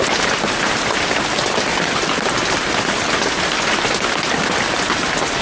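Steady rain, with many separate drops landing close by as sharp ticks over an even hiss.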